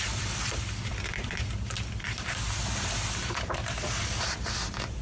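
A page of a hardcover picture book being turned and smoothed flat by hand: faint paper rustling and scattered soft taps.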